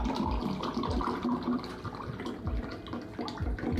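Nitro cold brew coffee poured hard from two upended glass bottles into tall glasses, splashing and gurgling as the glasses fill. The hard pour releases the nitrogen so the coffee builds a foamy head.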